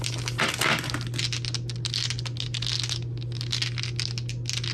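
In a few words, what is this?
candy wrapper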